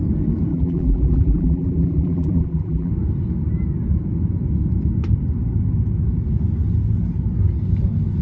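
Steady low rumble inside the cabin of a Boeing 737-800 taxiing: its CFM56 engines running at idle and the airliner rolling on the taxiway, heard through the fuselage.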